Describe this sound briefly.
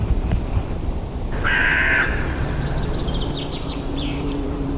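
Bird calls.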